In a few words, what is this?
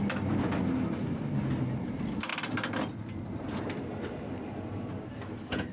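tram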